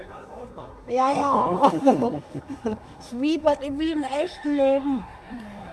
Amazing Front Garden Model Railway
This front garden model train setup is stunning complete with station, different types of DB locomotives plus all the accompanying sounds. It attracts a small, but admiring, crowd of adults, children and cameras. alike.